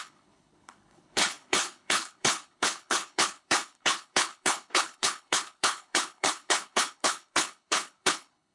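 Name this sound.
airsoft pistol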